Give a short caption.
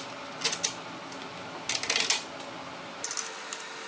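Scattered small metallic clicks and clinks of a screwdriver, a wrench and steel bolts and nuts being handled and tightened.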